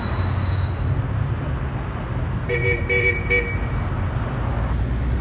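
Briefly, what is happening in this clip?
Steady street traffic rumble.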